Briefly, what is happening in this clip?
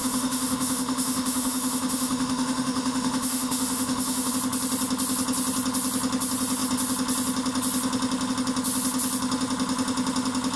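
A machine running steadily with a constant hum and an even hiss, the same all the way through, unaffected by the spray gun starting and stopping.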